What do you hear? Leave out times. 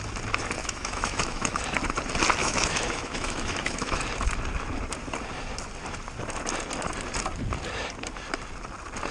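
Mountain bike ridden fast downhill on a rough trail: tyres crunching over loose ground and the bike rattling over bumps, mixed with wind noise.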